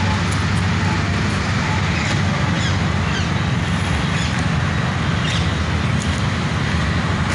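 Steady low rumble of outdoor background noise, with a few short, faint bird chirps scattered through it.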